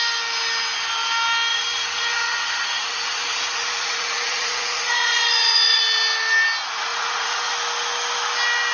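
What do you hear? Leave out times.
Handheld electric router running at full speed.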